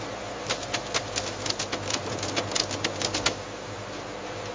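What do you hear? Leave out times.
Processing-line conveyor machinery running with a steady hum.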